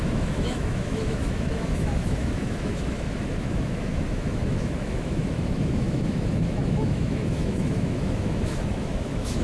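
Ocean surf breaking on a sandy beach, a steady low rumble of waves with wind buffeting the microphone.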